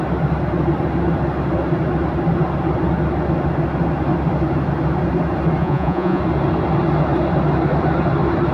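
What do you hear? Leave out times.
Steady cabin noise of a Boeing 737-800 in flight: a dense, even rush of engine and airflow noise with a low steady hum underneath.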